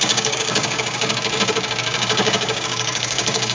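WEN scroll saw running at a raised speed, its blade stroking rapidly up and down as it cuts through a wooden board, a steady motor hum under a fast, even chatter.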